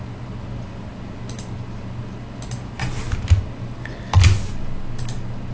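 A few scattered keystrokes on a computer keyboard, with a louder key or click about four seconds in, over a faint steady low hum.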